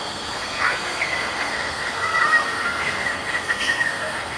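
Birds calling: a string of short chirps and whistled notes, some sliding up or down in pitch, over a steady high tone and outdoor background noise.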